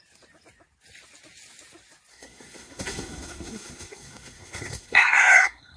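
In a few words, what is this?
junglefowl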